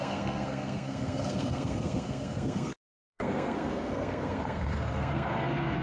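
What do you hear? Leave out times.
Military rescue helicopter's rotor and engine running steadily and loud.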